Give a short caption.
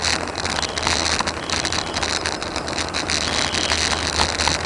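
Wind and road noise picked up by a camera mounted on a road bike's handlebar while riding, a steady rushing hiss full of small knocks and rattles from the mount over the road surface.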